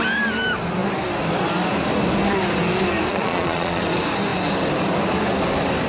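Chainsaws running and revving in the middle of a crowd, a steady engine noise with no let-up. A brief high-pitched voice cuts through about half a second in.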